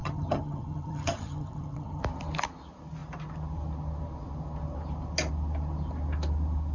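Technics SL-D5 direct-drive automatic turntable's auto-return mechanism working after stop: a series of faint clicks and knocks as the tonearm lifts and swings back to its rest. A low steady hum comes up about three and a half seconds in.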